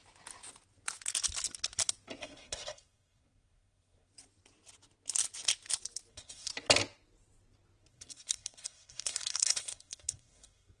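A foil trading card pack wrapper being torn open and crinkled, in three rustling, crackling bursts.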